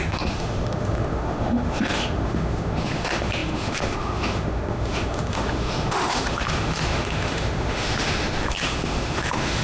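Two people chewing and biting mouthfuls of loaded carne asada fries, with irregular wet mouth clicks and smacks; the loudest comes about six seconds in.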